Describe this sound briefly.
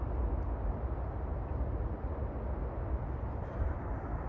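Steady outdoor background noise: a low rumble under an even hiss, with no distinct events.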